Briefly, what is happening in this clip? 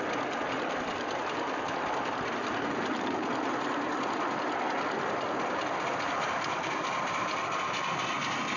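7¼-inch gauge live steam locomotive running along the track, with a fast, even mechanical beat from its exhaust and running gear and wheels clicking over the rails.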